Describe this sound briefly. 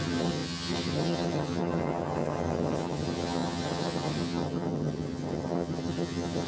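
Waves washing in and wind buffeting the microphone, with a jet ski's engine running out on the water.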